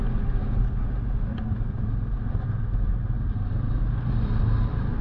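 Polaris Sportsman ATV engine running steadily as the quad is ridden along a dirt trail, with a couple of faint clicks.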